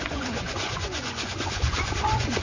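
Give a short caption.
Wet gravel scraping and rattling in a wooden-framed screen sieve that is shaken back and forth in a trough of water, with water splashing and draining through the mesh.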